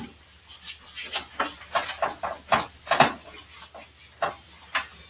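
Whiteboard being wiped clean with an eraser: a quick run of short rubbing strokes, then a few scattered ones, faint.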